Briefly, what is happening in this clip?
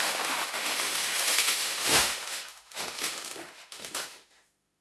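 Small plastic bags of diamond painting drills crinkling as they are handled and pulled out in strips.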